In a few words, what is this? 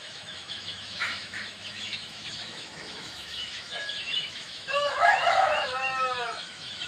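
rooster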